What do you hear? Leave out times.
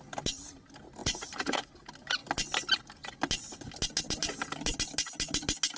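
Irregular sharp clicks and knocks as door-stop timber and tools are handled at a door frame.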